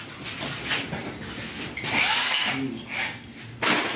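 A power drill/driver runs in a short burst about two seconds in while the table's laminated board panels are being fastened. A sharp knock on the panels follows near the end.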